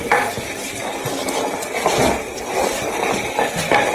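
A flowerpot with a plant in it being dragged across a tiled floor by a dog: a rough scraping along the tiles, broken by a few sharp knocks, the loudest near the start and about two and four seconds in.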